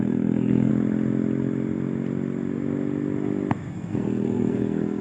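A small engine idling with a steady hum. About three and a half seconds in there is a sharp click, and the hum cuts out for about half a second before coming back.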